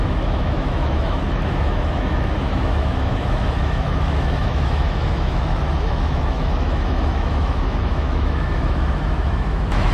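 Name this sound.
semi truck engine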